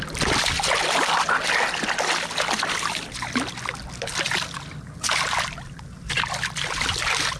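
Shallow water splashing and sloshing in several bursts as a hooked barracuda is brought in through ankle-deep water to the angler's feet.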